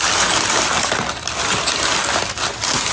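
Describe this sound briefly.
Crumpled brown kraft packing paper rustling and crinkling as hands dig through it in a cardboard shipping box, full of small sharp crackles.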